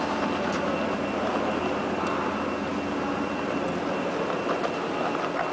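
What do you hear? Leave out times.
Steady factory-floor noise of running machinery with a thin, steady high whine, broken by a few light metallic clicks from small bolts being handled at a lathe chuck.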